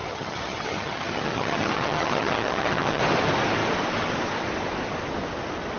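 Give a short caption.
Surf washing onto a sandy beach.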